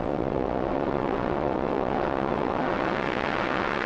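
Thunderstorm sound: a steady rush of heavy rain with a low rumble underneath.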